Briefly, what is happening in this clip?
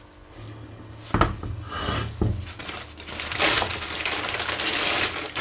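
Small metal parts knocking and clinking as gears are set into an aluminium motorcycle-engine crankcase half.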